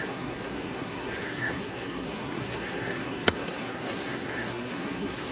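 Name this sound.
background noise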